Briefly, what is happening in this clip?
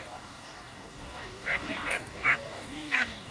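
A dog barking in short, sharp barks.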